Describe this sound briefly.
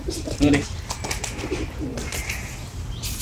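A dove cooing, low soft calls.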